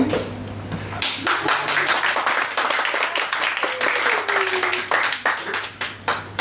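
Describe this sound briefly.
Small club audience laughing.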